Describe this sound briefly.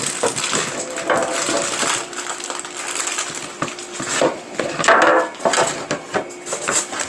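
A plastic zip-top bag of chopped walnuts crinkling and rustling as it is handled, with scattered clicks and knocks from kitchen items on the table.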